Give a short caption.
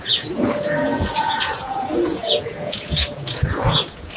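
Doves cooing faintly in the background, with a few soft clicks scattered through.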